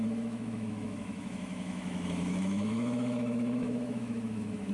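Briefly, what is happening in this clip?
Lotus Esprit V8's twin-turbo V8 running at a fast idle.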